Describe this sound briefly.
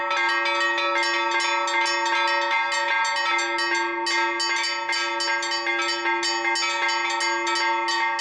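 Four church bells rung together in a festive peal, struck in quick, unbroken succession so that their tones overlap into one continuous ringing.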